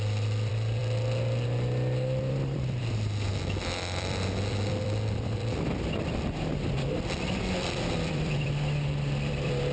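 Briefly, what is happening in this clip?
Race car engine of a Unipower GT heard from inside the cockpit.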